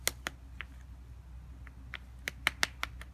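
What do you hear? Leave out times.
Small rock hammer tapping at a plaster fossil-dig block, chipping the plaster away from an ammonite inside.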